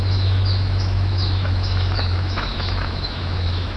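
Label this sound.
chirping animals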